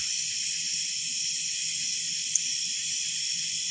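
Steady chorus of night insects, crickets among them, a continuous high shrill trilling, with one faint click about two and a half seconds in.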